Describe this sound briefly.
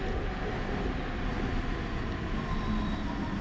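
Fiido Q1's stock electric hub motor, driven through a step-up voltage module, whining in rising glides as the scooter speeds up.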